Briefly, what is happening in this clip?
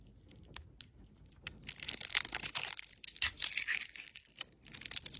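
Thin plastic wrapper crackling and tearing as it is peeled off an oil stick, in several bursts with sharp crinkly clicks.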